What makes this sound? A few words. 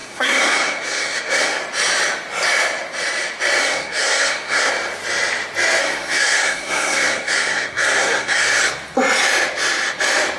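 breathing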